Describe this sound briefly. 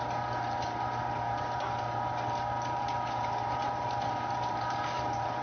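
1 HP Carnivore electric meat grinder running steadily with a constant hum while it grinds raw meat.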